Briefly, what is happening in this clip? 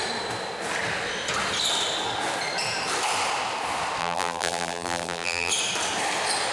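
Squash rally: the ball smacking off racquets and the court walls in quick succession, with shoes squeaking on the wooden floor. The hits echo in the hall.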